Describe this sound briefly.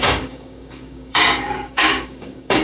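Over-the-range microwave oven being loaded: a series of about five knocks and clunks as a plate is set inside and the door is shut.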